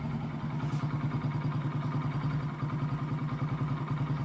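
Warmed-up carbureted motorcycle engine idling steadily with an even beat, running with the headlight on high beam while its charging voltage is read for setting the air-fuel mixture.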